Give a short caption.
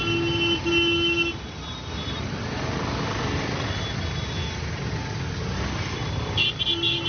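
Congested road traffic: a steady rumble of running motorcycle, scooter and car engines.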